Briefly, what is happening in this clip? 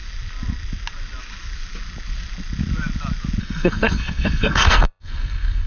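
Low voices and a few sharp handling clicks in a small group.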